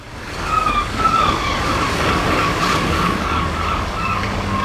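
Seaside ambience of waves and wind fading in, with a series of short repeated bird calls, about two a second, over the surf. A low steady tone comes in near the end.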